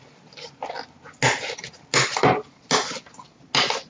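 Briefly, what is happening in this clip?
Cardboard and plastic card-pack packaging being handled and pulled apart: irregular rustles and scrapes with several sharp clacks.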